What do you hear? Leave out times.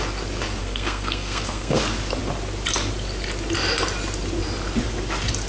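Chewing a mouthful of crisp fried sweet potato in a sesame and tapioca-flour coating, with a few crunches spread through the chewing.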